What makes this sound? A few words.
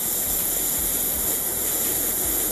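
breathing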